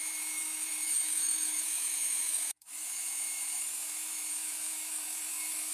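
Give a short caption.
Philips SalonDry Compact hair dryer running: a steady rush of air with a low hum and a high whine from its fan motor.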